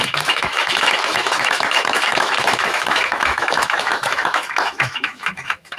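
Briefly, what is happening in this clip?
A small group applauding in a small room.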